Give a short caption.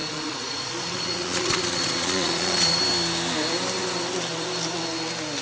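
Bissell PowerForce bagless upright vacuum running over shag rugs, its motor pitch wavering up and down again and again as it works the pile, with a steady high whine.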